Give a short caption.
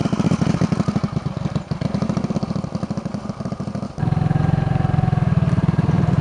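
Small underbone motorcycle engine running as it is ridden along a dirt path, a fast, even pulse of exhaust beats.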